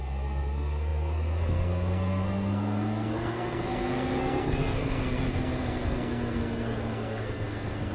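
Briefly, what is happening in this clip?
Kawasaki ZX-14 sport bike's inline-four engine under way.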